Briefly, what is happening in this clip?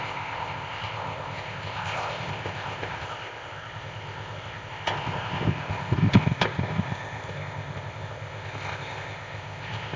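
Komatsu tracked excavator's diesel engine working steadily under load while it swings bucket loads of soil into a dump truck.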